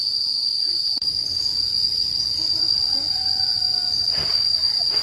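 Insects chirring in one steady, high-pitched drone that never pauses. A faint voice hums briefly midway, and two soft knocks come near the end.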